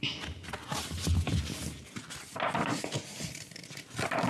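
A picture book being handled and opened, its paper pages flipped: a few short, soft rustles of paper.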